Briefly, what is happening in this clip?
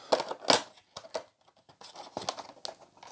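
Cardboard Funko Pop window box being handled and opened.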